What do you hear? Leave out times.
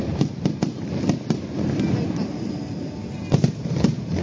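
Aerial fireworks going off in a rapid, uneven string of sharp bangs and crackles.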